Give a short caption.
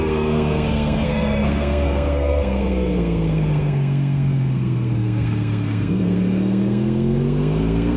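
2018 Yamaha YZF-R1's crossplane inline-four engine heard on board at racing speed, revving up and down over and over. The pitch climbs under hard acceleration, drops sharply at each upshift, and slides down in long sweeps as the bike slows for corners.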